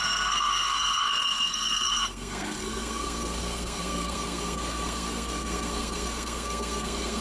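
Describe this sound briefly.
Bench grinder running steadily, with a small steel part pressed against the spinning wheel in bouts of high-pitched grinding.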